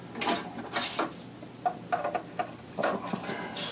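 A string of short plastic clicks and knocks, about eight or ten at uneven spacing, as Commodore floppy disk drives are handled at their front panels.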